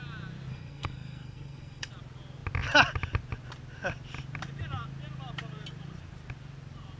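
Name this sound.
motorcycle engine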